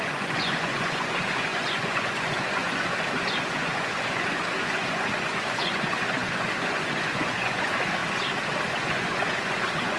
Aveize, France - Small river and birds
Small river is quite for the season.
Tech Note : Sony PCM-D100 internal microphones, wide position.